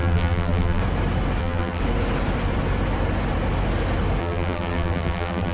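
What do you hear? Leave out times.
Scania DC9 diesel engine of a Scania N230UD double-decker bus running steadily on the move, heard from the upper deck as a low drone mixed with road noise and light body rattles.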